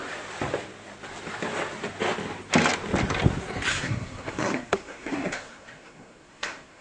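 Irregular soft knocks and rustles from footsteps and the handheld phone being moved while walking through a doorway into a bedroom. They bunch most densely about two and a half to three and a half seconds in and thin out near the end.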